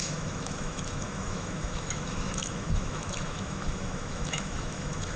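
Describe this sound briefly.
A person chewing a mouthful of satay and rice, with a few small sharp clicks of eating now and then.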